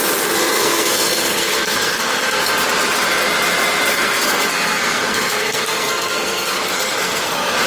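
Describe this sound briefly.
1954 Vactric R45 upright vacuum cleaner running steadily with a high motor whine over a dense rush of air, as it sucks up rice grains from a carpet.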